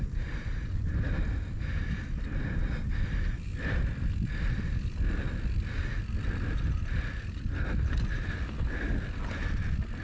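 Wind buffeting the action camera's microphone while the Polygon Siskiu D5 mountain bike is ridden along. Under it is tyre and drivetrain noise, with a whir that pulses two or three times a second.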